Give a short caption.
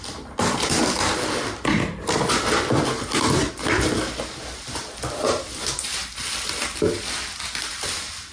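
Bubble wrap crinkling and rustling irregularly as hands pull a wrapped china plate from a cardboard box and unwrap it.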